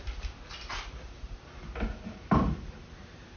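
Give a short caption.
Plywood box panels and a steel bar clamp handled during a dry fit.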